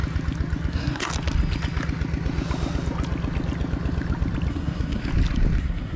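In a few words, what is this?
engine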